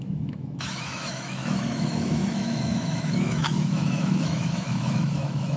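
Small cordless battery drill boring into hard, old jackfruit root wood. The motor starts about half a second in and runs steadily with a wavering whine as the bit cuts, then stops near the end.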